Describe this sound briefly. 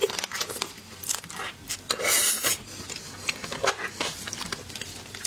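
Close-miked mouth sounds of a person eating seafood: irregular wet chewing and biting, with several louder noisy bursts spread through.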